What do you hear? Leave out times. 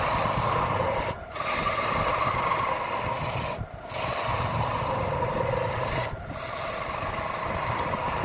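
Turning chisel scraping and cutting into a spinning wooden workpiece on a wood lathe, a steady rasping cut broken by short breaks.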